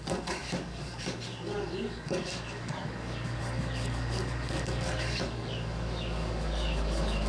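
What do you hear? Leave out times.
Kitchen knife slicing a lime thinly on a wooden cutting board.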